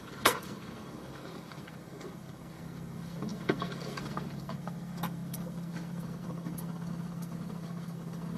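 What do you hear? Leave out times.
4x4's engine running low and steady, heard from inside the cabin as it crawls over a rough rocky trail.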